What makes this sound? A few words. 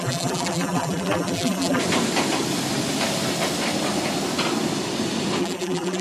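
freight train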